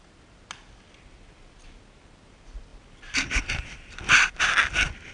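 Handling noise from the camera being picked up and repositioned: a single click about half a second in, then, past halfway, a run of loud, irregular scrapes and knocks.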